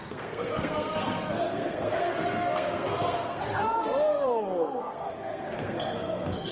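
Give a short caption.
A basketball bouncing on a hardwood gym floor, with voices of players and spectators echoing in the large gym throughout.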